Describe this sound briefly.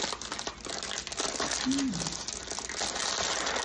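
Clear plastic packaging sleeve crinkling and crackling as a rolled canvas is handled and slid out of it.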